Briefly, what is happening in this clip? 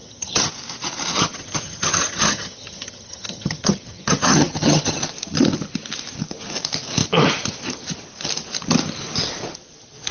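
Packing tape being cut and torn off a cardboard shipping box, with the cardboard flaps scraping and rustling as they are pried open, in irregular bursts with short pauses.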